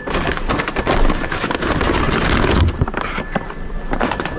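Rustling and crinkling handling noise, dense for about the first two and a half seconds and then thinning to scattered crackles.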